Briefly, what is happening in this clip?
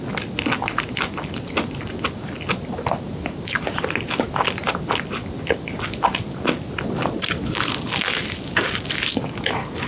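Close-up crunching and chewing of a honey apple croffle, a croissant dough pressed crisp in a waffle iron.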